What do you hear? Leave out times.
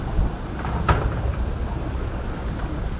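Low steady rumble of a slow-moving tour boat coming alongside a floating pontoon.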